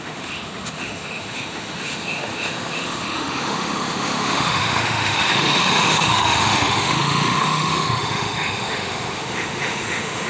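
Small motor scooter riding past at low speed, its engine whine rising as it comes close, peaking about five and a half seconds in, then fading as it moves away.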